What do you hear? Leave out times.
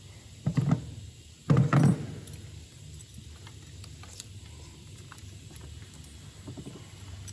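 Metal high-pressure fuel pipes being handled and lined up on diesel injector unions: faint small metallic clicks and taps.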